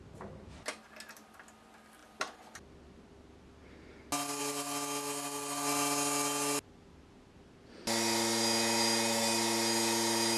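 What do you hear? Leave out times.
A wood lathe running in three spells, each switched on and cut off abruptly, with a steady motor whine that steps to new pitches and a hiss of abrasive or tool on the spinning lime-wood maraca head. Between the spells come light clicks and taps of handling.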